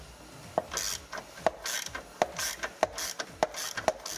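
Hand ratchet loosening the nut on a car's negative battery terminal post, its pawl clicking on each swing of the handle, about two strokes a second.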